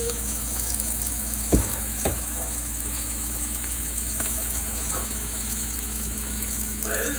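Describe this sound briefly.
Breaded catfish pieces deep-frying in a pan of hot oil: a steady sizzle and bubbling as more pieces are dropped in.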